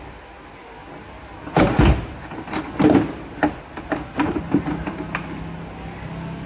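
A run of sharp knocks and clunks, the loudest about one and a half and three seconds in, then a low steady hum that starts about four and a half seconds in and holds.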